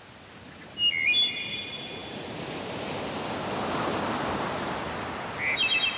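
Beach ambience: a rush of surf that swells and fades away, with two short spells of bird chirping, about a second in and again about five and a half seconds in.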